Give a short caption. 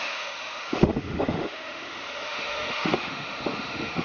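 Munich S-Bahn class 423 electric multiple unit approaching and passing at speed.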